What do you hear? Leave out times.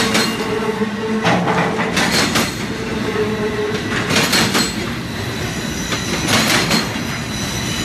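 Empty double-stack intermodal well cars of a Union Pacific freight train rolling past.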